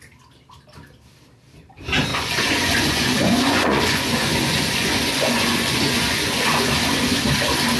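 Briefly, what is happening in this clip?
Bath water splashing in short, irregular bursts.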